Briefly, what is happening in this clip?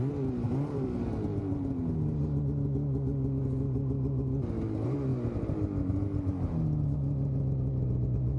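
Snowmobile engine under throttle, the revs rising and falling again and again as the throttle is worked, with longer stretches held at steady revs between the bursts.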